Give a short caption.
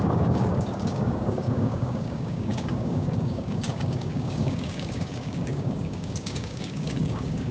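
Thunderstorm.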